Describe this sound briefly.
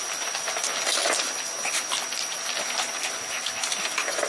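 Puppies' paws and claws pattering and scuffling on a stone wall.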